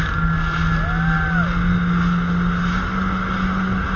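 Jet ski engine running steadily at speed, with the rush of water spray and wind around the craft.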